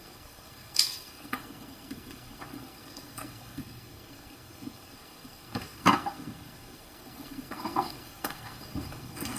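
Scattered light clicks and taps from hand work with a soldering iron, solder wire and a small metal aviation plug held in a helping-hands clamp. The sharpest tap comes about five and a half seconds in, with a cluster of smaller clicks near the end.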